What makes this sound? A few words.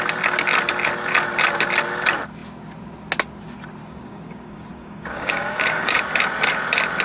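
marble lift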